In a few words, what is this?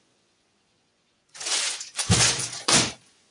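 plastic bag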